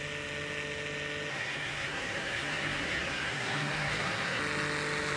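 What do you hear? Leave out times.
Radio-controlled scale AS350 B3 Ecureuil model helicopter in flight: a steady rotor and drive hum under a whooshing rotor noise.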